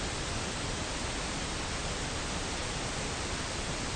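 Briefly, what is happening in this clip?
Steady, loud static hiss spread evenly from low to high pitch, unchanging and with no speech: noise on the recording's audio track.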